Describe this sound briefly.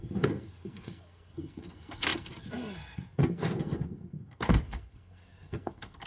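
Rubber boots thudding on a pickup's lowered tailgate and bed liner while a load of carrots is kicked and pushed out of the bed: a string of separate knocks and thumps.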